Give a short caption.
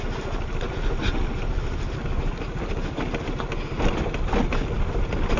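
SYM Cruisym 250 scooter's single-cylinder engine running as the scooter rides along a gravel track, with a few short knocks from the tyres and chassis over the stones.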